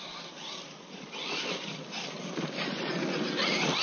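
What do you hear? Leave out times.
Traxxas Maxx 4S electric RC monster truck running over dirt and dead leaves: its motor whines in surges as the throttle comes on and off, tyres churn the ground, and there are repeated sharp knocks from landings and impacts.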